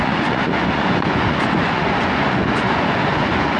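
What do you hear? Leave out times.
Steady rushing of Brooks Falls on the Brooks River, with light footsteps knocking on a wooden boardwalk.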